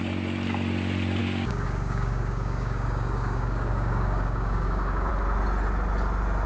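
Polaris RZR side-by-side's engine running as it drives past close by. The sound changes abruptly about one and a half seconds in to a deeper, steadier engine note.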